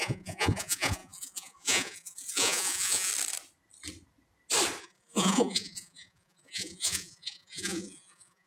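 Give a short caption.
Hands working a window's mesh insect screen and its frame: irregular knocks, clicks and rubbing, with a couple of longer scraping slides.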